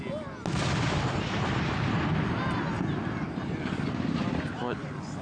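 An aerial firework shell bursting: one loud, sharp boom under half a second in, followed by a rumbling echo that dies away over the next few seconds. Fainter pops follow later.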